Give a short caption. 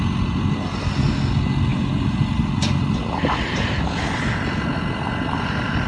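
Farm tractor's diesel engine running steadily, with a few sharp knocks.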